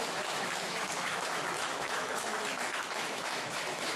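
Crowd of spectators applauding, a dense steady clatter of many hands clapping.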